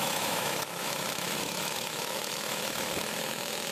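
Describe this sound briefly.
A pack of dirt karts with Briggs & Stratton flathead single-cylinder engines racing, several small engines buzzing together and rising and falling in pitch as they go around.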